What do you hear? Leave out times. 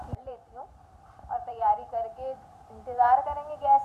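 Only speech: a woman talking.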